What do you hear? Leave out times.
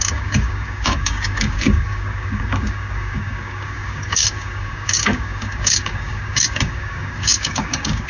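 Irregular metallic clicks and clinks of a 9/16 wrench and hand tools working the drain plug out of the back of a marine engine's water pump, over a faint steady low hum.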